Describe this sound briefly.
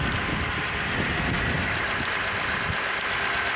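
Ford 5.0 L Coyote V8 from a 2017 F-150 idling steadily, heard up close under the open hood, with a few brief low thumps.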